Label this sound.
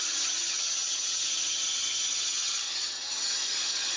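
angle grinder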